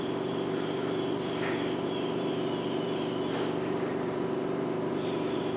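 Domestic cat purring steadily and close up while being stroked on the head and neck.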